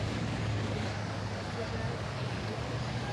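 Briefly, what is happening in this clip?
Flash-flood water rushing through a desert wash, a loud, steady churning of turbulent water with a constant low rumble underneath.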